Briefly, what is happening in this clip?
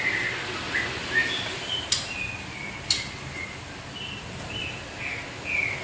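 Caged songbird chirping over and over: quick runs of short, high notes that sweep downward, with a few sharper, louder calls in between, over steady background noise.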